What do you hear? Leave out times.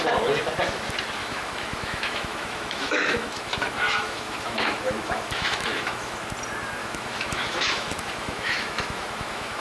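Indistinct voices in the room with scattered footfalls and knocks on padded floor mats.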